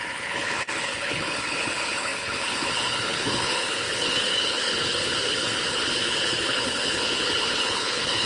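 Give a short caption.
Electric hand mixer running steadily, its beaters whipping cream cheese and sweetened condensed milk in a glass bowl.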